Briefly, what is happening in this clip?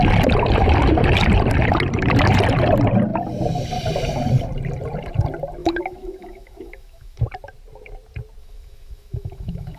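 Scuba diver's exhaled breath bubbling out of the regulator underwater.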